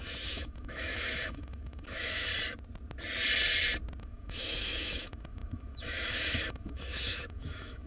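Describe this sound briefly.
Barn owl nestlings' food-begging calls.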